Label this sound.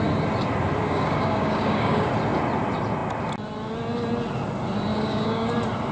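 engine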